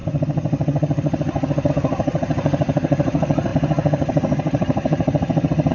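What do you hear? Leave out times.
An ATV engine idling with a steady, even pulse at a constant level.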